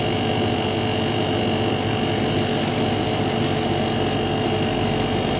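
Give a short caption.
Carrier window air conditioner running after a refrigerant top-up: a steady hum from its compressor and fan.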